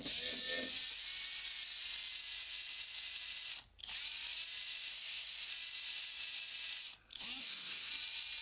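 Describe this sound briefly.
Makita cordless screwdriver's small brushed DC motor, out of its housing and wired to the trigger switch, running at full speed with a high whine and brush hiss. It is a test run on freshly repaired carbon brushes.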